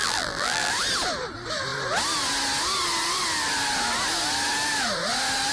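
GEPRC CineLog35 FPV drone's brushless motors and propellers whining loudly, heard from on board the drone. The pitch swoops up and down with the throttle. It dips sharply several times between about half a second and one and a half seconds in, and once more about four and a half seconds in.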